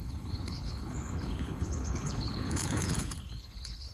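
A person blowing steadily onto the kindling in a small folding wood stove to fan the flame, a long breathy rush that stops about three seconds in.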